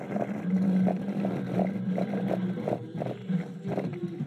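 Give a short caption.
300-watt-max Lightning Audio subwoofer played in free air and pushed hard to destroy it: a loud, buzzy bass drone broken by many irregular sharp clicks from the strained cone.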